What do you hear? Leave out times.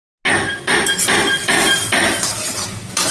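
Flat steel spatula stirring and scraping instant noodles in a steel wok.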